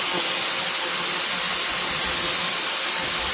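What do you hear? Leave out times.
Workshop machinery running steadily: an even electric whir with a strong high hiss that does not change throughout.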